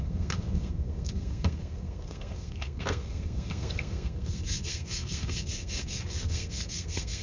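Hands rubbed together briskly: a quick, even run of swishes, about five a second, for some three seconds past the middle. Before that, a few light clicks and rustles from handling a tortilla wrap on a plate, over a steady low rumble.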